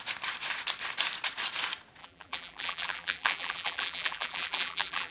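Plastic layers of a Cube4You 3x3x7 cuboid puzzle clicking and clacking in quick succession as they are turned fast by hand, with a brief pause about one and a half seconds in.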